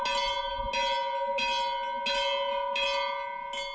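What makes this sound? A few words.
bell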